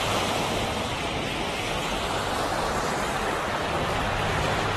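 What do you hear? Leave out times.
Lake waves washing on the shore, a steady, even rush with no breaks.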